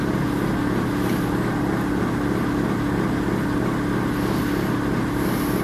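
Steady low electrical-sounding hum with faint hiss, unchanging throughout: room tone with no distinct event.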